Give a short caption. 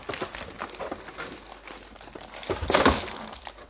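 Plastic bags of LEGO bricks being tipped out of a large cardboard set box onto a table.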